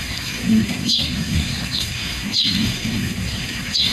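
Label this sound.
bird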